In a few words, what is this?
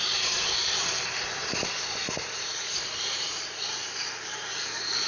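bale wrapper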